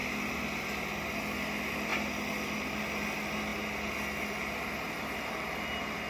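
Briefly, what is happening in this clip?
John Deere 595D wheeled excavator's diesel engine running steadily under load as it digs and swings sand into a dump truck.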